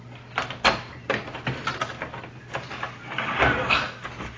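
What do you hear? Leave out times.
Plastic parts of a laser printer fuser unit being handled and fitted together: a few sharp clicks and knocks.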